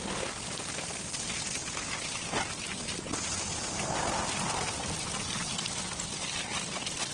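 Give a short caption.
A shovel working loose soil.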